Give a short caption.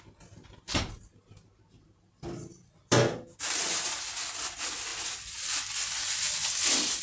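Kitchen handling sounds: scattered clicks, knocks and light clatter of dishes and utensils.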